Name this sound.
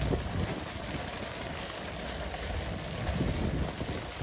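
water sprayer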